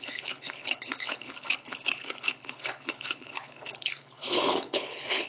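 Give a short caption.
Close-miked chewing of sticky rice cakes, wide glass noodles and bacon in black bean sauce: a steady run of wet smacking and squishing mouth sounds.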